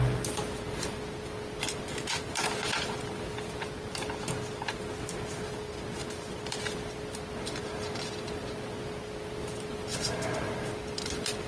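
A sheet of origami paper being folded and creased by hand on a tabletop: scattered crisp paper crackles and taps, a few sharp ones between one and a half and two and a half seconds in and more near the end. A faint steady hum lies under it.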